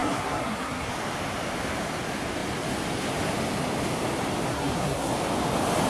都蘭林場, Donghe Township - In the beach
In the beach, Sound of the waves, Very hot weather
Zoom H2n MS+ XY
Taitung County, Taiwan, 6 September 2014, ~12:00